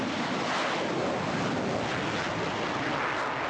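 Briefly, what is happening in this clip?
Panavia Tornado's twin RB199 jet engines in afterburner, a steady, loud roar as the jet rolls down the runway and lifts off.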